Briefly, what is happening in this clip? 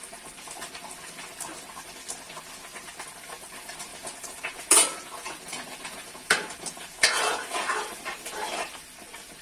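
Tomato-onion masala gravy frying in oil in a steel kadhai, a low steady sizzle, with a steel ladle stirring and scraping the pan; the gravy is at the stage where the oil starts to separate.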